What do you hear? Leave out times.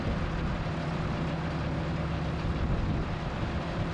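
JCB 3CX backhoe loader's diesel engine running steadily while its hydraulic arm lifts a narrowboat rudder.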